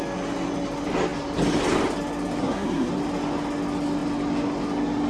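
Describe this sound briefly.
ADL Enviro 200 bus heard from inside the cabin while under way.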